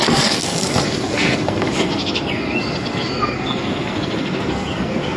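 A neodymium fishing magnet's splash into the river water fading out in the first half second, then quiet lapping water and rope handling with a few faint bird chirps.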